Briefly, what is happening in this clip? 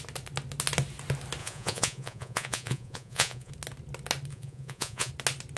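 Firewood burning in an agungi, a traditional Korean wood-fired firebox: constant irregular crackling and sharp pops over a steady low hum.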